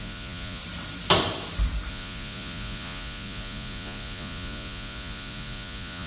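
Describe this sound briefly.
Kitchen background: a steady hiss with a faint high whine, broken by a few knocks.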